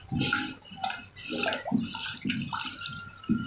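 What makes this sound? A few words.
stirring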